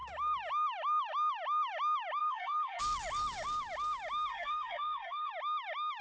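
Fast yelping emergency siren, its pitch sweeping up and down about four times a second. A little over two and a half seconds in, a sudden boom with a rumbling tail joins it and fades away over a second or so.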